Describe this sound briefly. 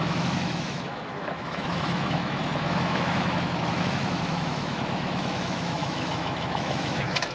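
Air-cooled flat-four engine of a 1978 VW Westfalia bus running as the van drives, its note rising and falling with speed.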